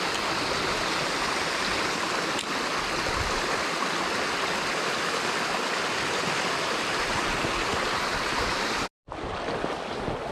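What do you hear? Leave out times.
Steady rush of a small waterfall splashing into its pool.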